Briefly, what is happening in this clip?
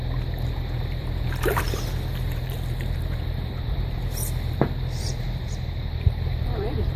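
A small mountain creek flowing with a steady low rumble.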